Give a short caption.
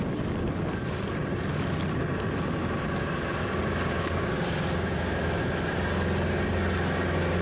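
Small outboard motor driving an inflatable dinghy at steady speed, a constant low hum over the rush of water and wind noise.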